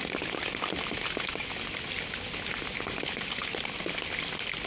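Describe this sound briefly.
Steady rain, with many irregular drops striking a surface close by.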